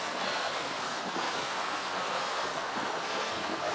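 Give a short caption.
Steady rush and splash of seawater along the hull of a small boat under way.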